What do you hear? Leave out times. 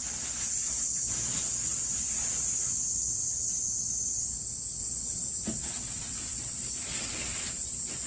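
A steady, high-pitched chorus of insects droning in the background.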